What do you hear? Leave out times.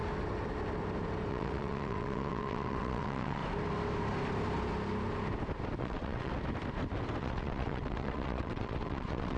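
Go-kart engine running at speed, its pitch dipping and rising slowly as the kart brakes for corners and accelerates out of them, with wind rushing over the helmet-mounted microphone.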